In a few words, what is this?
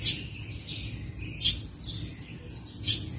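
bird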